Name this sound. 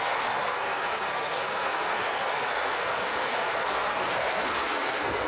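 river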